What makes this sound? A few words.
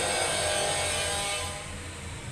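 power tool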